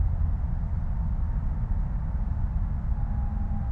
Moorlinse, Berlin Buch - near the pond, ambience
17:19 Moorlinse, Berlin Buch